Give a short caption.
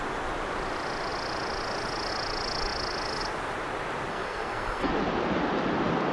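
Steady rushing outdoor ambience, like wind in the trees.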